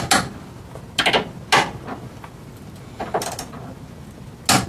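Ratcheting torque wrench on a sway-bar bushing bracket bolt, its head giving sharp clicks, mostly in pairs, every second or so as the bolt is tightened to torque.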